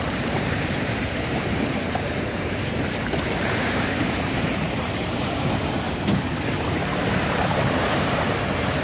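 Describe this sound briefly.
Small sea waves washing over a rocky seawall and draining back between the stones.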